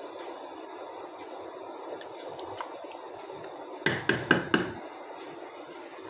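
Chicken stock with rice in a steel pot, simmering with a low, steady hiss, under a steady high cricket trill. A little past three and a half seconds in, a metal spoon knocks sharply against the pot four or five times in quick succession.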